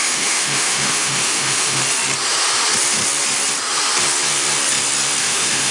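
Makita electric drill spinning an abrasive disc against the cut edge of quarter-inch mirror glass: a steady grinding over the drill motor's hum.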